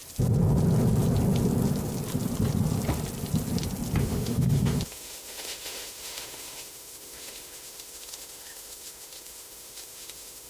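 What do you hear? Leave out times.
Handling noise from unboxing sneakers.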